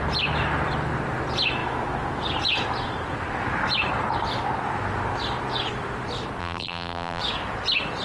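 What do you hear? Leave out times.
A small bird chirping over and over.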